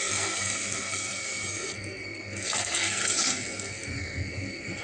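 Water pouring from a jug into a pressure cooker of rice and masala, the flow tailing off, then briefly louder again about three seconds in.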